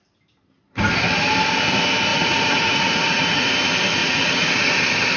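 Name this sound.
food processor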